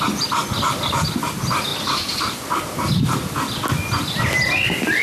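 English bull terrier panting quickly and evenly, faint, about five breaths a second.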